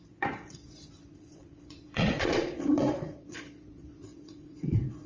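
Aluminium cake pan knocking and clattering against a plate as it is turned upside down to release a baked cake. The loudest run of knocks comes about two seconds in, with single knocks before and after.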